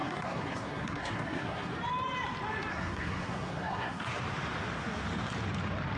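Ice hockey rink during play: voices of spectators and players shouting over a steady hubbub, with a few sharp clacks of hockey sticks on the puck.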